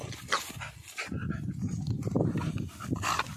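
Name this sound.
dog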